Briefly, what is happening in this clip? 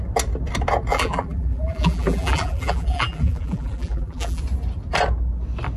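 Steel battery hold-down clamp, washer and wing nut handled and fitted onto the clamp stud by hand: irregular light metallic clicks and taps, with a few louder knocks now and then.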